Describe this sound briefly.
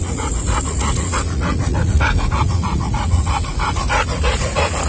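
A Rottweiler panting with its mouth open.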